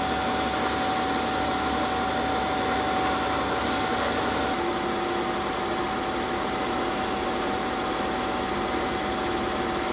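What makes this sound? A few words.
machine hum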